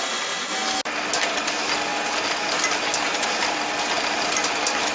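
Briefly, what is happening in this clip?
Industrial sheet-handling machinery running with a steady whirr and scattered clicks as paper and board sheets are fed through.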